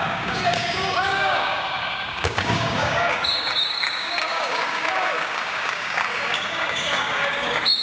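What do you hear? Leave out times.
Handball match sounds on a wooden court: the ball bouncing and slapping repeatedly, players shouting and calling out, and several short high squeaks.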